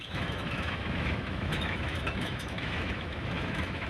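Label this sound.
vehicle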